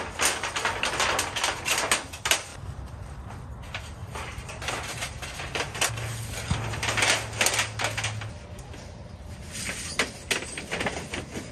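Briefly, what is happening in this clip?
A thin rolled titanium stovepipe sheet being unfurled, formed into a pipe and handled around a small titanium wood stove: a long run of irregular crinkles, clicks and light metallic rattles.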